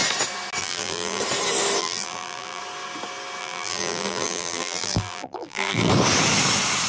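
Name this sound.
table saw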